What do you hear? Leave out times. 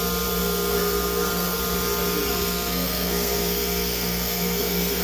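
OKK VP400 5-axis CNC vertical machining centre running: a steady mechanical hum with several constant whining tones from its spindle and drives.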